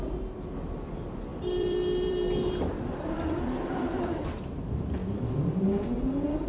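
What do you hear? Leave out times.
Tatra T3M tram.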